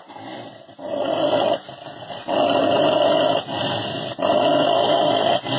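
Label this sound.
dog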